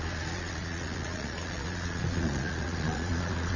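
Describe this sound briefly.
Heavy monsoon rain pouring down, a steady, even hiss of downpour.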